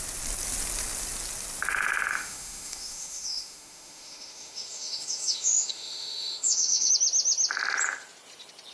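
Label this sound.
frog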